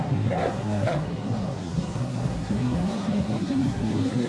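A pack of stock cars racing, several engines revving at once with overlapping rising and falling notes.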